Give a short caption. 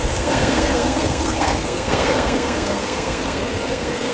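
Cooking on a flat-top griddle.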